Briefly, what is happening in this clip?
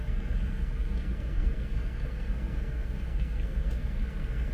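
A steady low rumble with a faint steady hum underneath soldering work on a charger's circuit board. A few light clicks and taps from tools being handled come through.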